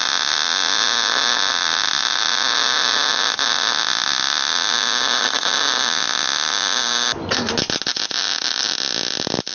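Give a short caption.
Arc welding on a steel bracket.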